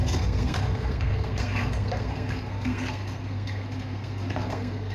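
Metal spoon clinking and scraping against a steel cooking pot of rice, a few scattered clicks that thin out after the first couple of seconds, over a steady low hum.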